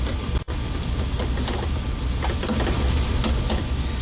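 A few faint, light metallic clicks and taps as a clutch pack and pressure plate are pressed and worked by hand into the clutch basket of a Kawasaki KDX engine, over a low steady hum.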